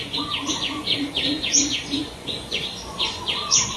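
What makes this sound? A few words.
birds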